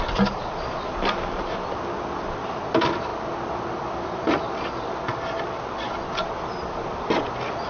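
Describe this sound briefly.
Scattered wooden knocks and thuds as log poles are handled and laid into place on a log wall.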